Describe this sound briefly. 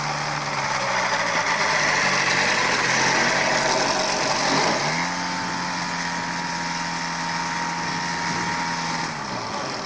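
Pegasus Cyclone AX2000 microlight's engine and pusher propeller running as the aircraft taxis on grass.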